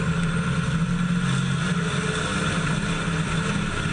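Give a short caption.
Racing truck diesel engine heard through an onboard camera, running steadily at high revs under race load.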